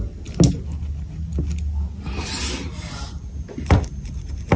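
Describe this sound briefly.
Handling noises from fingers on a small plastic RC buggy chassis.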